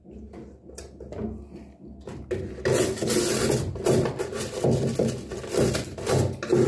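Stiff bristle brush scrubbing the wet floor of a washing machine drum around the pulsator shaft hub in rough back-and-forth strokes, about two a second. The scrubbing starts about two and a half seconds in, after a few faint knocks.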